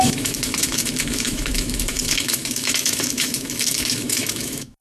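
A sharp pop, then irregular crackling and sizzling like popcorn popping in a hot pan, cutting off suddenly near the end.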